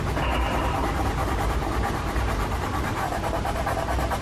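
Soft scratching of a colour stick being rubbed onto sketchbook paper to swatch a new colour, strongest from about half a second in to about three seconds in.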